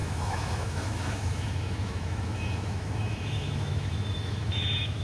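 Pressure washer running with a steady low hum, its water jet spraying onto a car's bodywork.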